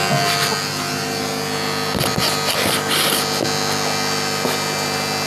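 Steady electrical hum and buzz from an electric guitar amplifier left on with the guitar plugged in. A few knocks and rubs from the camera being handled come about two to three and a half seconds in.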